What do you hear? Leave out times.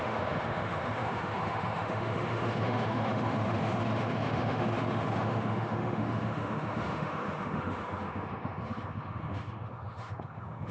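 Audi 2.3-litre AAR five-cylinder petrol engine idling steadily, so quiet it can barely be heard.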